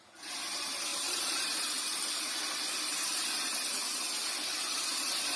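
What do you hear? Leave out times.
An old QD toy RC touring car running on a tiled floor.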